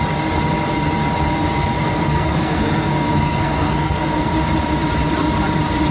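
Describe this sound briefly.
Havesino DFQ3500 kraft paper slitter rewinder running at speed: the paper web runs over the steel rollers and through the circular slitting knives.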